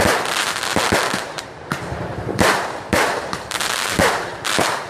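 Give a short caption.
Aerial fireworks bursting overhead.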